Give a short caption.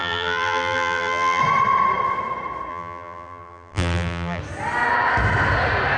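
Indoor volleyball game in a gym: the ball being struck and bouncing with sharp smacks, sneakers squeaking on the hardwood floor, and players and spectators calling out and cheering.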